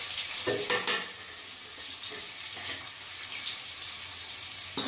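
Chopped tomato, onion and green chilli sizzling in hot oil in a steel kadai over a gas flame, a steady frying hiss. A couple of sharp knocks about a second in and one more near the end.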